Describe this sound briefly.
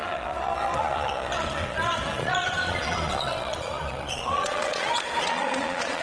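A basketball bouncing on a hardwood gym floor amid continual shouting and cheering voices that echo in the large hall.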